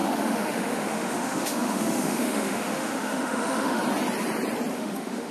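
Road traffic: a steady rush of passing vehicles, easing off near the end.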